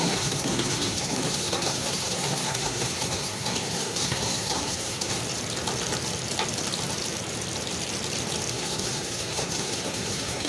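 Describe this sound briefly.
Rainwater gushing from a drain pipe outlet and splashing onto the ground, with steady rain falling all around.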